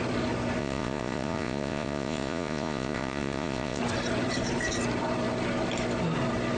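A fork cutting into a fried egg on a plate, with a few faint clinks against the plate, over a steady low hum.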